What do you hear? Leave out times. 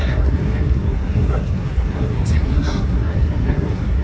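Inside a bus cabin as it pulls away and drives on: a steady low rumble of engine and road noise.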